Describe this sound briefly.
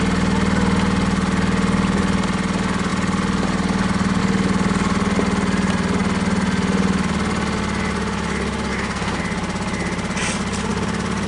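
Small canal boat's engine running steadily with a low, even hum.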